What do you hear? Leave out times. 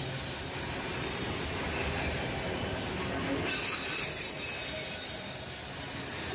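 Autorack freight cars rolling past: a steady, loud rumble of steel wheels on rail, with high-pitched wheel squeal that comes and goes, at times several squealing tones at once.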